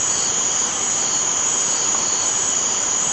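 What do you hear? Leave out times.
Steady chorus of insects.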